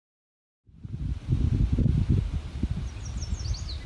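After about a second of silence, an outdoor low rumble with irregular knocks starts, typical of wind buffeting a phone microphone. Near the end a small bird gives a quick run of short, falling high chirps.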